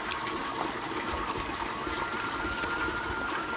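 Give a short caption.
Steady rush of running water, with a few faint clicks over it.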